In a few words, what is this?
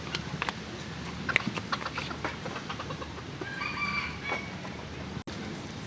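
rooster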